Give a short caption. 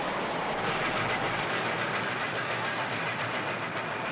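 Moving freight train: a steady rolling clatter of wheels on rails.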